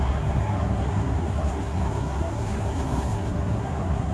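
Dennis Trident double-decker bus engine running, a steady low drone heard from inside the cabin, with faint rattles in the middle.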